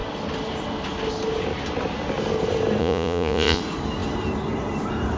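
Light-rail tram running slowly, heard from the driver's cab: a steady rumble and hum with an electric whine that swells a little over a second in and holds for a couple of seconds. A sharp click comes about two-thirds of the way through.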